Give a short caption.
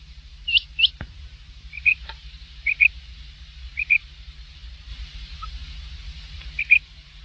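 Quail calling.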